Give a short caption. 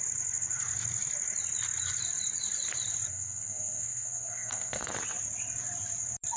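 Steady high-pitched insect drone, with birds calling in repeated short notes.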